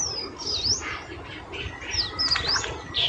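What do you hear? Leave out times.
Small birds chirping faintly: many short, quick calls that dip and rise in pitch, one after another.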